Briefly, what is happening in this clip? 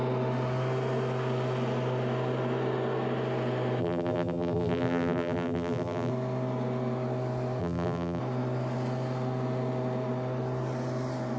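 Stihl two-stroke leaf blower running steadily, its engine and fan whine holding one pitch while it blows dry leaves.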